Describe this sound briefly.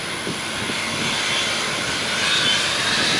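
McDonnell Douglas MD-11F freighter's three jet engines spooling up for takeoff.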